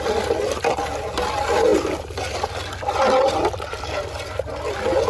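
Hot jelly mixture being stirred in a large pot as sugar is added: swirling, sloshing liquid with a few sharp clicks.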